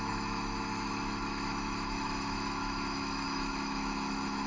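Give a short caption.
Cummins QSM11 six-cylinder turbo diesel running on a dynamometer as load is brought on, from no load near 2,000 rpm up to full power.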